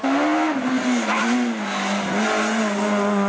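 Renault Clio S1600 rally car's naturally aspirated four-cylinder engine running at high revs, loud and steady, with a couple of brief dips in pitch. It comes in abruptly about a third of half a second in.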